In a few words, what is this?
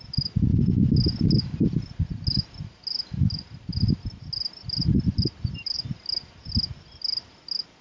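cricket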